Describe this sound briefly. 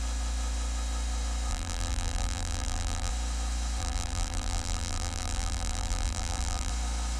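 Airbrush air compressor running steadily with a low hum and a few steady higher tones.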